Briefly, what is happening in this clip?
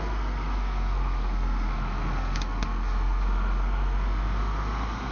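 Scania truck's diesel engine running steadily.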